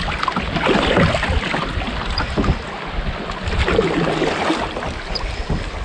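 Water splashing and lapping around a kayak on a creek, with sharper splashes about a second and about four seconds in, over a low wind rumble on the microphone.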